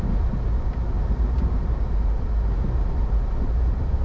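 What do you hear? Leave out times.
A car driving: a steady low rumble of engine and tyres on the road.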